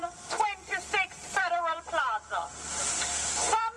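A person speaking in short phrases, broken about two and a half seconds in by roughly a second of steady hiss before the voice picks up again.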